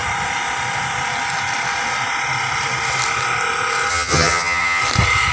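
A steady hum from a motor, with several faint steady tones in it, and a couple of light knocks about four and five seconds in.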